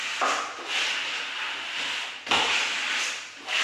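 Plastic plastering trowel rubbing over set skim-coat plaster in a dry final pass, with no water on the wall: a scraping swish in long strokes, one starting about half a second in, another at about two and a half seconds and another near the end.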